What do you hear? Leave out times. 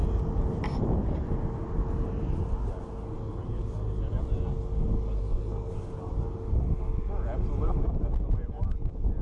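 Wind buffeting the microphone as a heavy low rumble, with indistinct voices of people nearby and a steady mid-pitched hum underneath.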